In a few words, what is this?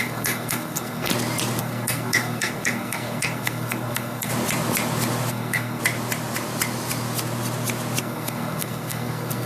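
clicking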